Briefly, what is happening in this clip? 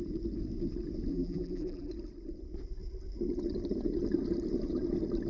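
Scuba diver breathing through a regulator underwater.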